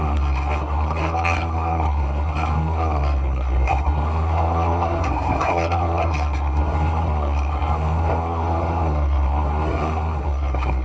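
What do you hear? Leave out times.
ATV (quad bike) engine running at riding speed on a dirt trail, a loud low hum whose pitch rises and falls with the throttle.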